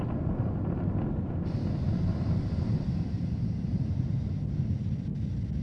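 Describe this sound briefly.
Falcon 9 first stage's nine Merlin engines at full thrust during ascent, a deep, noisy rumble that grows steadily louder.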